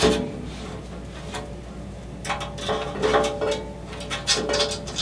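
A power-switch cable being fed through an opening in a metal PC case frame, rubbing and scraping against the metal edges, in irregular bursts that pick up about halfway through.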